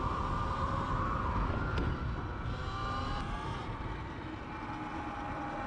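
Wind and road rumble from riding a Sur-Ron electric dirt bike, with a faint whine from its electric motor drifting slowly in pitch.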